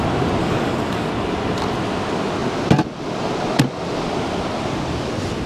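Steady noise of ocean surf breaking on a sandy beach. Two short, sharp clicks come about three and four seconds in.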